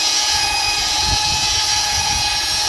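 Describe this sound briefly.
Electric drill with a mixing paddle stirring ceramic tile adhesive (thinset) in a plastic bucket.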